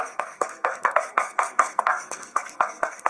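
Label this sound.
stirring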